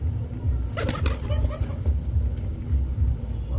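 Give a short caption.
Domestic pigeons cooing.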